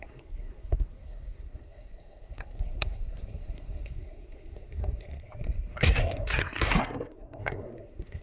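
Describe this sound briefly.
Water moving against an underwater camera: a constant low rumble with several brief, louder gurgling swishes.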